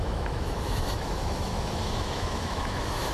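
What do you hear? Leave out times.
Wind on the camera microphone: a steady low rumble and hiss.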